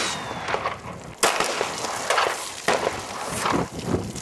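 Ruger LCP .380 ACP pocket pistol firing 90-grain Hornady FTX rounds: two loud shots about a second and a half apart, each followed by a ringing echo. Lighter cracks fall in between.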